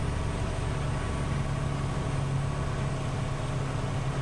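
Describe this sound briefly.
Truck engine running steadily, heard from inside the cab while driving.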